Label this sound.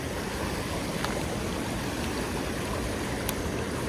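stream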